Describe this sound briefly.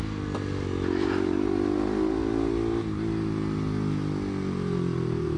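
Bajaj Pulsar NS200 single-cylinder motorcycle engine, heard from the rider's seat, revving up and easing off again and again as the bike accelerates through the gears and rolls off.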